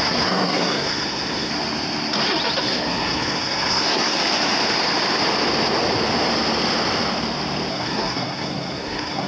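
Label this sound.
waves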